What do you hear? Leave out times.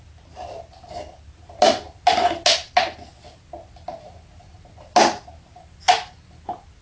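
Clear plastic cups tapping and knocking together as paint cups are handled and set against each other.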